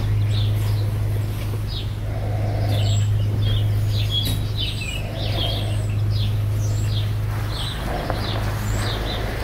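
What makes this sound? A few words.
cat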